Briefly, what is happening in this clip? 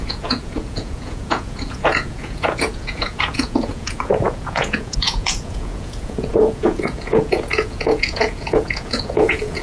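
Close-miked chewing of chocolate-glazed layer cake, with many short wet mouth clicks.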